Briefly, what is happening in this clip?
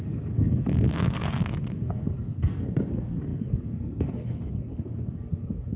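Aerial firework shells launching and bursting in a public display: sharp booms and bangs at irregular intervals, about a dozen loud ones, over a continuous low rumble.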